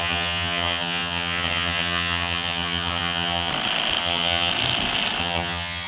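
Electric fillet knife running steadily, its reciprocating blades buzzing as they saw along a largemouth bass; it winds down near the end.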